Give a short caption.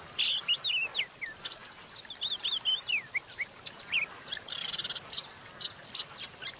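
Dense forest birdsong from several birds at once: a constant run of quick chirps, trills and whistles, over a faint steady rush of running water.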